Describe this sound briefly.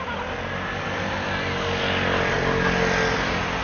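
Street traffic.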